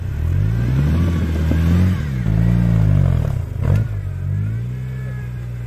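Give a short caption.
Off-road racing vehicle's engine revving up and falling back again and again, its pitch climbing and dropping with the throttle.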